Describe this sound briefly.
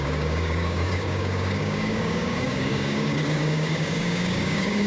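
International Harvester 1066 pulling tractor's straight-piped diesel engine working under load on a pull.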